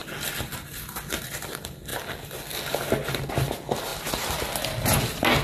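Handling noise of dog gear being put down and picked up: faint rustling and light clicks, with one louder rustle near the end.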